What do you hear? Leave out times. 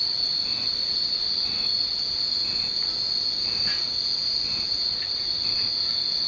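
A steady high-pitched drone of insects, typical of a summer cicada chorus.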